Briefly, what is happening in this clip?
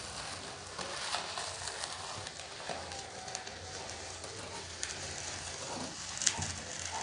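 Wooden profile template scraping through wet cement slurry on the ribbed sides of a cement plant pot.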